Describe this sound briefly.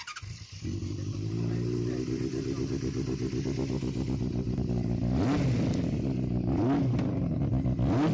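Benelli TNT 600i's 600 cc liquid-cooled inline-four through its stock under-seat exhaust.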